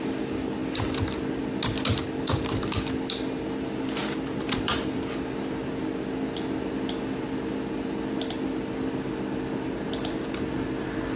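Scattered light clicks and taps, made while clicking and underlining through a text: a quick run of them about one and a half to three and a half seconds in and a few more later. A faint steady hum sits underneath.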